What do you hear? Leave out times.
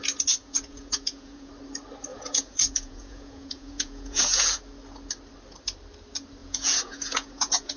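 Scattered small clicks and short scrapes of a little coil spring being worked into a 3D-printed plastic trigger part by hand.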